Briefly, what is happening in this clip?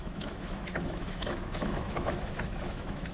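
Wind buffeting the microphone as a gravel bicycle is ridden over a rough off-road trail, with tyres crunching and the bike rattling and knocking over the bumps.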